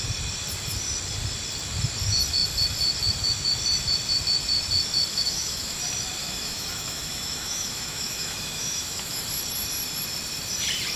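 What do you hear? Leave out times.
Insects trilling.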